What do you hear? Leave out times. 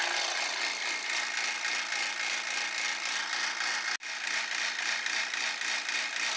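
Benchtop scroll saw running, its fine reciprocating blade cutting through thin plywood as the piece is fed and turned by hand. The cutting noise grows louder for stretches and eases off in between.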